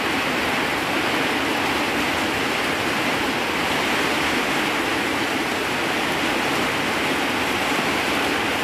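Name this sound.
rain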